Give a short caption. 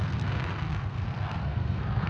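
Loud jet noise from an F-35 fighter flying a display pass overhead, a steady deep rushing sound from its turbofan engine.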